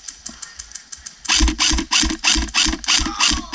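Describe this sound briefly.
Airsoft guns firing.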